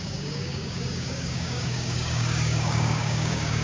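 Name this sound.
vehicle engine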